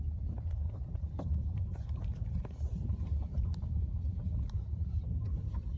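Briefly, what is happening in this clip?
Car driving on a gravel rock road, heard from inside the cabin: a steady low rumble of engine and tyres, with a few scattered small knocks.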